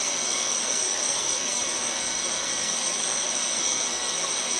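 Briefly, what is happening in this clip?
Steady night-time background hiss with a constant high-pitched tone running through it, and no thunder heard from the lightning.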